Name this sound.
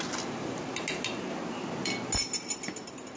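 spoon and jar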